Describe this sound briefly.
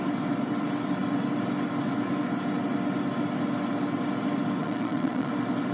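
Refrigerator running: a steady low hum that does not change.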